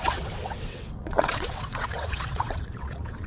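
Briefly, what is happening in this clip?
A hooked carp thrashing at the surface close by, splashing water in two bursts.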